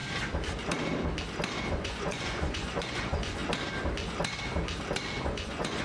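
Steady hammer blows on a spring-loaded steel forging die clamped around a red-hot bar, about ten strikes evenly spaced roughly 0.7 s apart. Some blows leave a short metallic ring.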